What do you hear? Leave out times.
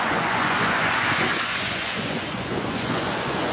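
Small sea waves breaking and washing over a pebble shore at the water's edge.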